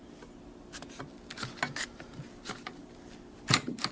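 Scattered light clicks and knocks as a rubber-and-steel strut mount is worked down over the threaded top of a strut shaft by hand, with a louder knock near the end.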